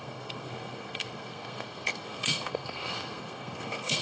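Plastic buttons and rotary dial of a Hardie Rain Dial sprinkler controller clicking: a few faint button clicks early on, then two sharp, much louder clicks about a second and a half apart as the dial is turned to the next zone.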